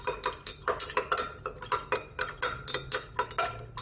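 Glass stirring rod clinking against the inside of a glass beaker while stirring a liquid: a quick, steady run of small ringing clinks, about four or five a second.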